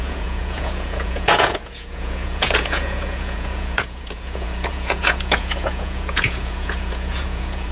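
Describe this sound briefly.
Paper and cardstock being handled and set down on a cutting mat: scattered light taps and clicks.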